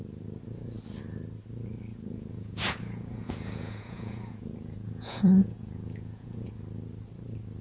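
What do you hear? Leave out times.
Domestic cat purring steadily while being stroked, with the purr breaking briefly between breaths a few times. A couple of sharp clicks sound over it.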